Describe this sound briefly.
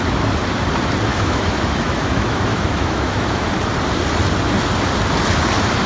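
Steady rush of the fast-flowing Chenab (Chandrabhaga) river, its turbulent water making an even roar.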